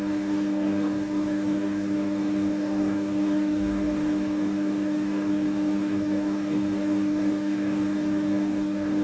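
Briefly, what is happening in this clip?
Steady electrical hum inside the cab of an RhB ABe 4/4 electric railcar standing still, with two strong low constant tones.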